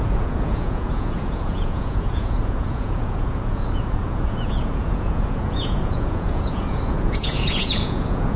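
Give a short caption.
Small birds chirping in short, high calls scattered throughout, over a steady background hiss.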